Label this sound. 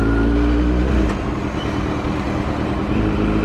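motorcycle engine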